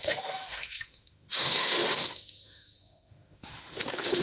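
Water splashing and pouring over chopped bottle gourd in an aluminium pot, loudest for about a second from one and a half seconds in. Near the end a hand stirs the wet pieces with short sloshing bursts.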